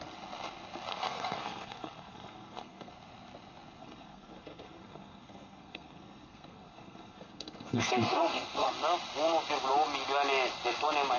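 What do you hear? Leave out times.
Selga-404 transistor radio on the medium-wave band.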